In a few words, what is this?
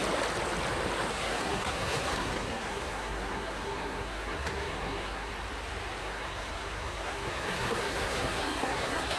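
waves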